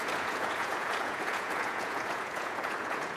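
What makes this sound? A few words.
audience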